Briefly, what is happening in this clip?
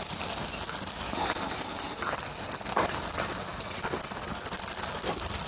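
A puda of wheat flour and jaggery batter sizzling steadily on a hot iron tawa over a wood fire.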